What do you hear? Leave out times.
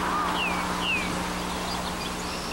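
Outdoor ambience with scattered short bird chirps and quick whistled glides, over a steady low hum.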